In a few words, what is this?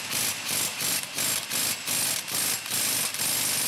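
impact wrench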